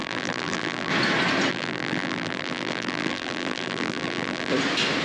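Potato sorting machine running: a loud, steady mechanical rattle with a few sharper knocks.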